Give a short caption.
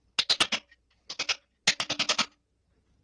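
Hammer striking a chisel-like tool driven into the grinder-cut seam of a steel scroll compressor shell.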